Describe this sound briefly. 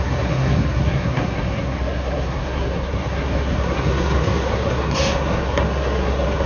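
Caterpillar hydraulic excavator's diesel engine running under load as it digs soil and swings to load a dump truck, with a whine that comes and goes over the steady engine hum. Four sharp knocks come spread through it.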